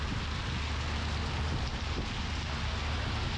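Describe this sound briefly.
Heavy rain pouring steadily onto a wet city street and roofs, with a deep rumble underneath.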